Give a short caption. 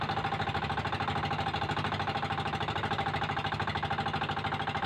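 The small engine of a motorized bamboo outrigger fishing boat (bangka) running steadily under way while trolling, a loud, fast, even chugging.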